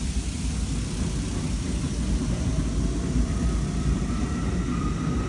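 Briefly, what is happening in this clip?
R68-series subway train pulling away along elevated tracks: a steady low rumble of wheels on rail.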